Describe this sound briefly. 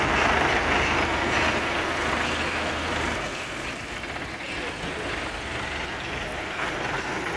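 Vehicles running on a wet road: engine noise with tyre hiss on wet tarmac.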